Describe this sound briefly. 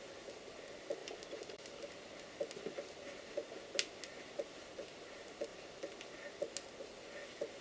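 Model steam mill engine running fast, faint: a soft rhythmic beat with scattered light clicks and taps. Much of its oil has been flung off, so it is making more mechanical noise and needs re-oiling, and slight play in the crosshead small end makes an occasional tapping.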